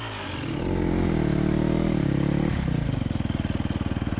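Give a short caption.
KTM enduro motorcycle engine working over rocky ground: a string of short throttle blips.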